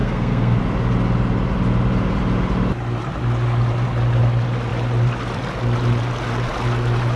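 Sailboat's inboard diesel engine running at a steady low hum while motoring, with water rushing past the hull.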